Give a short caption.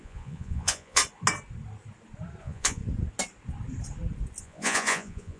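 Metal spatula clinking and scraping against a kadai while stirring paneer cubes in simmering gravy: a scattering of sharp clinks, several in quick pairs, over a low steady rumble.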